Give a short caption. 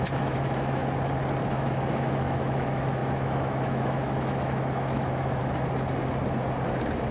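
Jeep driving on a snow-packed road, heard from inside the cabin: a steady engine hum over tyre and road noise.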